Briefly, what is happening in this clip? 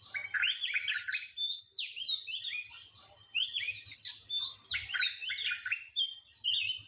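Several birds chirping and whistling at once in a dense chorus of quick, high, overlapping notes and short gliding calls, with hardly a pause.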